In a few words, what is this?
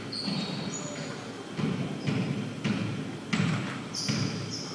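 basketball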